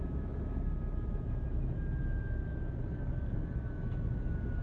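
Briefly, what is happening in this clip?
Helicopter engine and rotor running in a steady loud rumble, heard inside the doors-off cabin.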